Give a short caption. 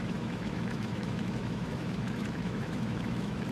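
Spicy red sauce of a pot of rabokki (tteokbokki with ramen noodles and fish cakes) bubbling on the boil, a steady dense crackle of small pops.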